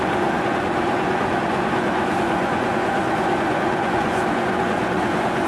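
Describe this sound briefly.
Mitsubishi Fuso 2PG-MP38FK city bus's diesel engine idling steadily, heard from inside the bus.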